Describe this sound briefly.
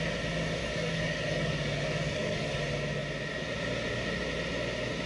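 Twin Wright R-2600 radial engines and propellers of a B-25 Mitchell bomber running steadily, heard from inside the fuselage as a continuous drone.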